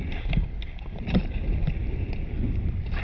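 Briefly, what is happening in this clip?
Mountain bike rolling fast down a gravel trail, picked up by a helmet-mounted camera: a steady rumble of wind on the microphone and tyres on gravel.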